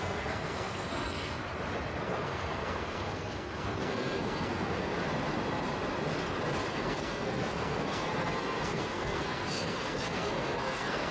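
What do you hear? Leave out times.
Freight train cars rolling past close by: steady rumble of steel wheels on rail with some wheel squeal and clickety-clack over the rail joints.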